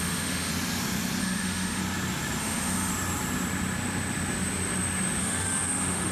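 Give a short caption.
Heavy freight train approaching through the station, its low rumble growing steadily louder.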